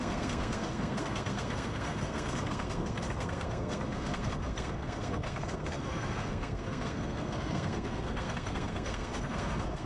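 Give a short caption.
Wooden roller coaster train running on its track, a steady rumble of wheels with fast, continuous clattering from the rails and wooden structure.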